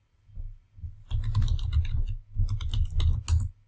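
Computer keyboard typing in two quick runs of keystrokes, with a faint low hum underneath.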